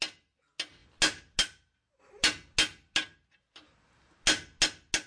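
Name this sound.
hammer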